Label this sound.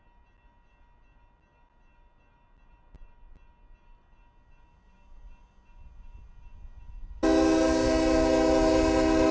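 train horn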